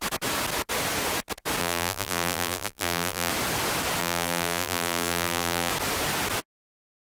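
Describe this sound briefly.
Loud, even static-like hiss.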